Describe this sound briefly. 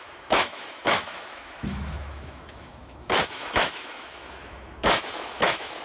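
Glock pistol fired in a USPSA stage run.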